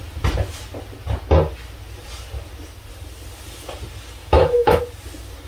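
Wooden frame of a stretched canvas knocking against the table as the canvas is tipped: one sharp knock about one and a half seconds in, and two more close together about four and a half seconds in, with a few lighter taps between them.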